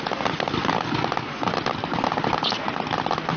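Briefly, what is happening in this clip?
Aerial fireworks going off overhead: a dense, unbroken run of rapid pops from spark-spraying shells.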